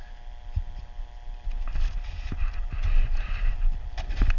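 Wind buffeting the helmet camera's microphone as a steady rumble, with knocks and scrapes of skis and ski poles shifting on steep snow. The scraping is loudest from about two to four seconds in, and there is a cluster of knocks near the end.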